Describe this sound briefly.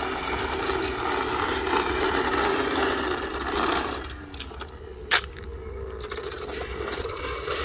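Toy push lawn mower rolling over pavement, its plastic wheels and body rattling and scraping steadily.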